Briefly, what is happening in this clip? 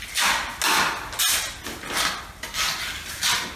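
Putty knife spreading and scraping wall filler over painted wall panelling in repeated irregular strokes, with a few low knocks among them.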